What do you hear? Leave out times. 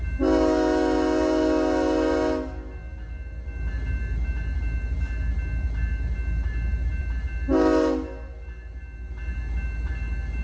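Diesel locomotive air horn sounding a chord in three blasts.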